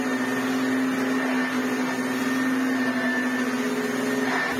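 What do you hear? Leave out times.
1980s Hoover Junior U1104 flat-belt upright vacuum cleaner running steadily, with a constant high whine over the motor's drone; it is working well.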